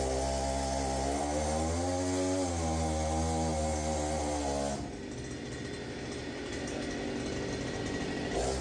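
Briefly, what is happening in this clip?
Small two-stroke brushcutter engine, mounted on a bicycle with its drive shaft pressed against the rear tyre as a friction drive, running while being tested for slip. The throttle is worked up and down.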